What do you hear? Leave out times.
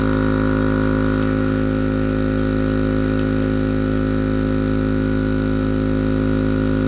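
Small battery-powered Oasser airbrush compressor running with a steady hum.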